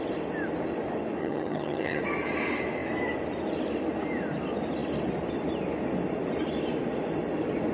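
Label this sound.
insects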